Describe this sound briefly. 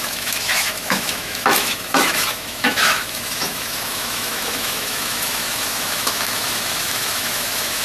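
Spatula scraping and knocking against a nonstick frying pan while stir-frying scrambled egg, tofu and ham, over a steady sizzle.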